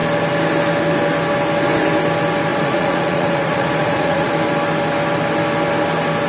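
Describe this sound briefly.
Steady electrical hum made of several constant tones over a faint hiss.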